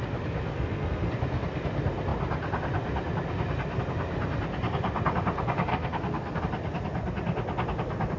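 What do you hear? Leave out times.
LMS Stanier Black 5 4-6-0 No. 5407 working hard with a passenger train, its exhaust beating fast and steadily.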